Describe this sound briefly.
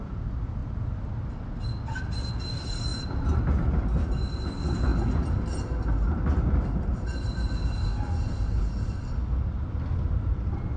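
Melbourne tram running on the St Kilda Road tracks.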